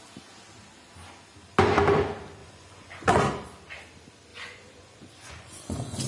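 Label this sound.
kitchen tap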